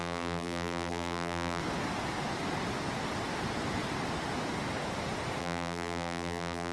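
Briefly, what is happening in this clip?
A river in full flood, swollen with muddy floodwater, rushing past close by: a loud, steady, unbroken rush of fast-moving water.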